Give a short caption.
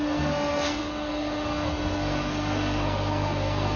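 Concrete pipe making machine running.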